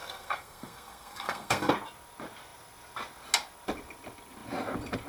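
Metal parts of a small lathe's toolpost being handled and lifted off: a few separate sharp clicks and knocks, about one and a half and three and a half seconds in, with softer handling noise near the end.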